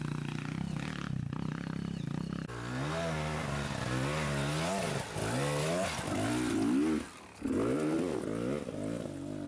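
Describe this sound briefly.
Enduro dirt-bike engines revving up and dropping back in quick, repeated throttle bursts as they climb, with the engine sound changing abruptly a few times from one bike to another.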